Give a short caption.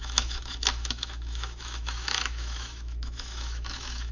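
Small brush scrubbing rapidly over a mechanical keyboard's exposed switches and plate, a continuous dense scratching of bristles, working loose stuck-on grime. A steady low hum runs underneath.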